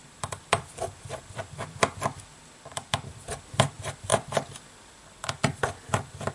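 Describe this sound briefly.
Rapid bursts of small clicks and taps as a pry tool is worked around the edge of a Samsung Galaxy J7 (2016) to lift its plastic midframe off, with small parts clicking as they are handled.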